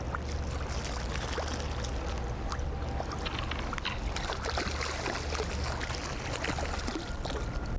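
Strong wind buffeting the microphone as a steady low rumble, with many small, irregular clicks and rattles over it.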